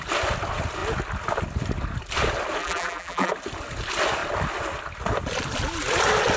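Muddy pond water sloshing and splashing as wet mud is scooped by hand into a bucket, with wind rumbling on the microphone.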